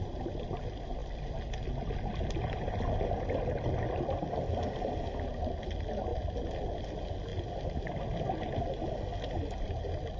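Underwater sound picked up through a GoPro dive housing: a steady, muffled gurgling rush of water with no distinct events.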